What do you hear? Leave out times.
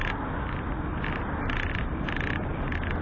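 Steady rushing wind and road noise on the microphone of a handlebar-mounted camera on a moving road bike.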